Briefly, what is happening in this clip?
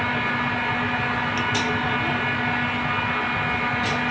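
Steady mechanical hum running throughout.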